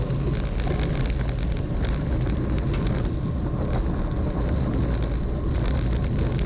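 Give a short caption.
Wind and road noise on the microphone of a camera moving at speed: a loud, steady rush, heaviest in the low end, with two faint steady whistling tones over it.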